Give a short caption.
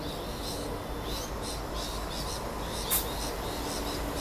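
NR-class diesel-electric locomotives (GE Cv40-9i) idling, a steady loud engine rumble.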